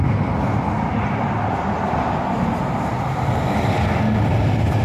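Street traffic: a motor vehicle's engine running with a steady low rumble, growing a little louder near the end.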